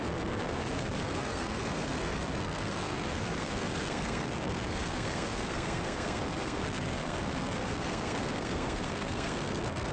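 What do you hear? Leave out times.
Loud, steady wind noise on the microphone aboard a sailboat under way in a fresh breeze, with the rush of waves along the hull.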